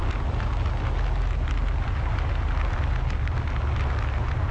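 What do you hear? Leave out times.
Wind buffeting a wing-mounted camera's microphone, a steady loud rumble, over the running engine and propeller of a light aircraft on the ground.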